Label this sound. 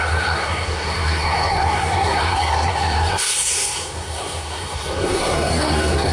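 freight train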